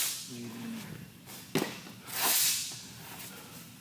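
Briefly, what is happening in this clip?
A person's heavy, forceful breaths close to the microphone.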